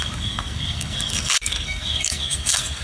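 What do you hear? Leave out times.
Kitchen knife peeling cassava root by hand: irregular crisp snaps and scrapes as the bark and rind are cut and stripped away. A steady high pulsing trill runs behind it.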